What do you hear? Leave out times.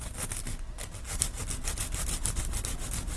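Sanding stick rubbed rapidly back and forth over a small part clamped in pliers, a faint scratchy rasp of quick strokes with a few short pauses.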